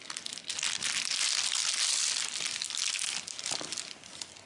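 Clear plastic wrapping on a new tote bag's handles crinkling and rustling as the bag is handled and opened, loudest in the middle and dying down near the end.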